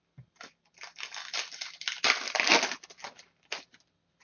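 An Upper Deck Synergy hockey card pack's wrapper being torn open and crinkled by hand: dense crinkling starts about a second in and is loudest between two and three seconds, then a few light rustles.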